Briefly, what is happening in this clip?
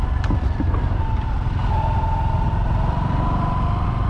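Engine and road noise of a vehicle driving along paved streets, heard from on board.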